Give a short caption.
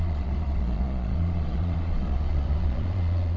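MBTA commuter rail diesel locomotive running with a loud, steady low engine drone as the train moves slowly over the bridge tracks.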